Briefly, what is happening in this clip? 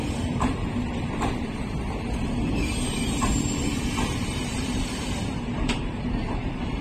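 Passenger coaches of the 14707 Ranakpur Express rolling past on the track, with a steady rumble of wheels on rail.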